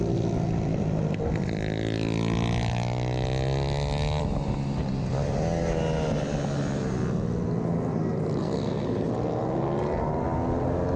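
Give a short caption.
Petrol pit bike engines revving up and down through the gears at close range, over wind rush on the microphone at speed.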